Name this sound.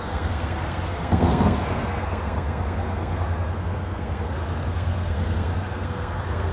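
diesel locomotive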